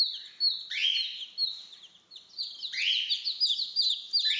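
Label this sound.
chick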